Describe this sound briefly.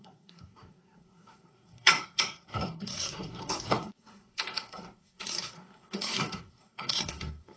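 Irregular metal clicks, clinks and rattles of hand tools and fittings as a propane conversion regulator is fitted and tightened onto a generator.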